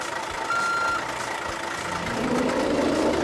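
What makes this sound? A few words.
reversing beeper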